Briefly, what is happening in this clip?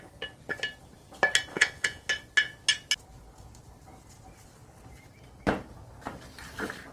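A ceramic bowl and wooden spoon knocking against a stainless steel mixing bowl as diced potatoes are tipped in.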